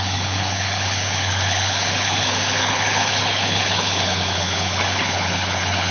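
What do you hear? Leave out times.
Tata Hitachi crawler excavator's diesel engine running steadily while the machine digs and moves earth.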